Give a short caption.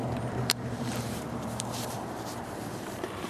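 Steady vehicle engine and road traffic noise, with several held low tones.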